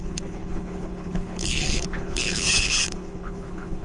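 Baitcasting fishing reel buzzing in three short bursts (one at the start, two more one and a half seconds in) while a hooked striped bass is fought on a bent rod, over a steady low hum.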